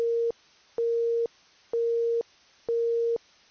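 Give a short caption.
Isochronic tone.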